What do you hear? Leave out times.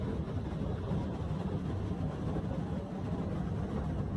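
Passenger ferry underway: the steady drone of its engine mixed with the rush of its churning wake.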